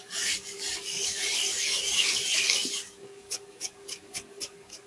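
Hands squeezing and rubbing crushed cookie crumbs mixed with melted butter in a glass bowl for a cheesecake crust: a gritty rustling rub for about three seconds, then a run of short crackly ticks. The mixture still seems a little dry, short of butter.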